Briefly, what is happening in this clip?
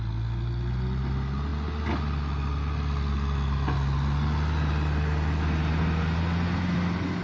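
Kubota M6040SU tractor's four-cylinder diesel engine running under load as it pulls a rotavator churning through wet paddy mud.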